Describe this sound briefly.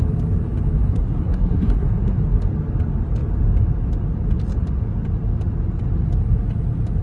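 A road vehicle driving, a steady low rumble of engine and road noise.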